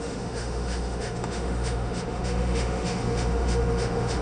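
Sherline three-jaw self-centering chuck being turned by hand, its jaws running in on the scroll toward the centre, with faint metallic ticks about three a second over a steady low hum.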